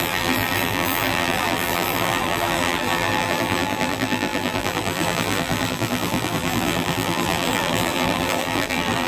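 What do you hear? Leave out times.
Two Indian Railways express trains running side by side at speed on parallel tracks, heard through an open coach window: a loud, steady rumble and clatter of wheels on rails.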